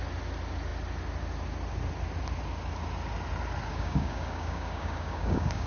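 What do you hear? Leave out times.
Wind rumbling on the microphone over steady outdoor noise.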